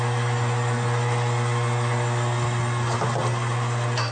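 Ceiling-mounted electric hoist motor running with a steady low hum as it lifts a converted-keg brew kettle full of hot water on its cable, then stopping near the end.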